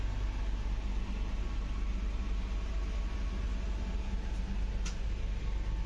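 Steady running rumble of an Indian Railways express coach in motion, heard from inside its washroom, deep and even with a hiss of track noise over it. A single short click sounds about four and a half seconds in.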